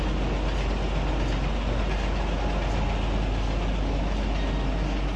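Large inline multi-cylinder marine diesel engine of a river passenger launch running, a loud steady drone heard inside the engine room.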